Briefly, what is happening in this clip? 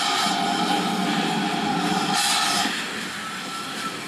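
Steam locomotive No. 4144, a 5101 class 2-6-2 large prairie tank engine, running slowly toward the listener with a steady hiss and the sound of its working.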